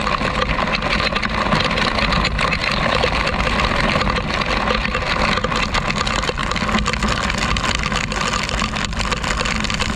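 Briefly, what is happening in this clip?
Motor scooter riding at road speed in heavy rain: steady wind rush on the microphone and tyre hiss on the wet road, with the engine's drone underneath.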